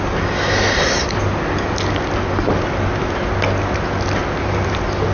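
Lemon wedges squeezed by hand over a plate of rice and sambal: faint wet squishes and small ticks, with a short hiss about half a second in.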